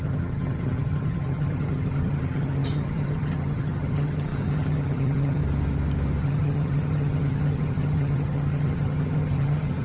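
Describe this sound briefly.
Bus engine and drivetrain heard from inside the passenger saloon while the bus is under way.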